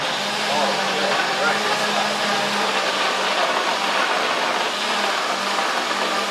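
Nutribullet Smart Touch countertop blender running steadily, its motor spinning the blade through a smoothie in the pitcher jar, with a steady low hum under the whirring.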